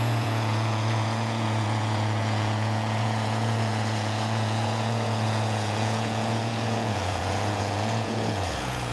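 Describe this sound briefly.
Valmet 110ID tractor's turbocharged MWM diesel engine running flat out under load as it pulls the sled.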